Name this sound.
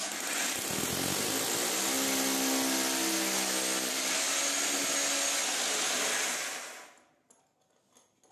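hammer drill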